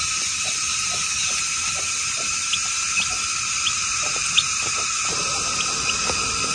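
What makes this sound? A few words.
chick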